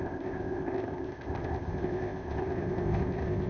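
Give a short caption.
Motorbike engine running steadily on the move, its pitch rising and falling gently with road speed, with road and wind noise underneath.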